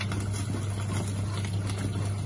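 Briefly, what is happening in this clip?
Pecorino being grated on a metal box grater: faint, irregular rasping strokes over a steady low hum.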